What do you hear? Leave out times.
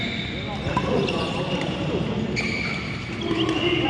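Badminton rally: court shoes squeaking on the hall floor over and over as the players move.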